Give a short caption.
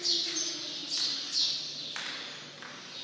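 Small birds chirping.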